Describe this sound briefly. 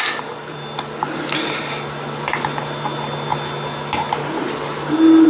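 Circlip pliers working the retaining C-clip off the back of an Abus C83 brass lock cylinder: small metallic clicks and scrapes.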